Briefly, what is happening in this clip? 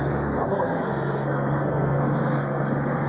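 A police water-cannon truck (a Rochabús) running with a steady engine hum under a dense, continuous rush of noise.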